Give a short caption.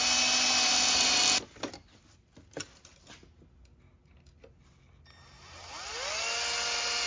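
Cordless drill boring holes in a metal bracket held in a bench vise.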